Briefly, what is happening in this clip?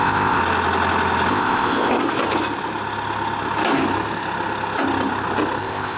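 Diesel engine of a 2011 Terex TLB840 backhoe loader running steadily while the machine works its loader and backhoe hydraulics, with a steady high whine over the engine.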